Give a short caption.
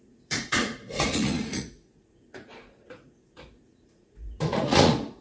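Kitchenware being handled: a strainer of juiced pulp and a plastic bowl used as a funnel are lifted off a bottle and set down.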